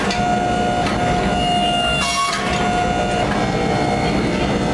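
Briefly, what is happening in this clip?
A forging press squeezing a hot 52100 steel round bar flat, its hydraulic pump giving a steady whine.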